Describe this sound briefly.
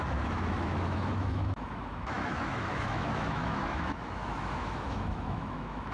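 Street traffic noise.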